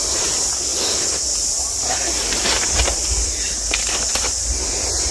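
Garden ambience: a steady high-pitched insect drone, a few soft rustling footsteps on bark mulch, and a low rumble that grows about halfway through.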